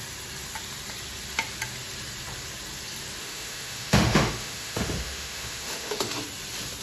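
Rice and saffron water sizzling in a hot wok, a steady frying hiss. A few small clicks and one louder clunk about four seconds in.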